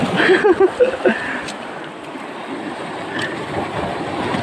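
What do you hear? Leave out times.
Sea surf washing over a rocky shoreline, with wind buffeting the microphone, and a few faint clicks.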